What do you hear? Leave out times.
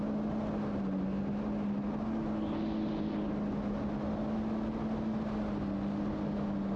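Yamaha GP1800R SVHO jet ski's supercharged four-cylinder engine running at a steady speed, its pitch holding with small dips, over a constant rushing hiss.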